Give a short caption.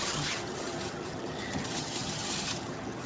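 Plastic wrap and cardboard packaging rustling and crinkling in short, scattered handfuls as a new engine is unpacked from its shipping box, over a faint steady low hum.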